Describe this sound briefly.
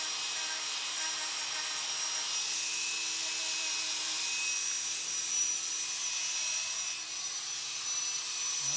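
Podiatrist's electric rotary nail drill with a small burr running continuously as it grinds down thickened fungal toenails, giving a steady high whine that shifts slightly in pitch now and then.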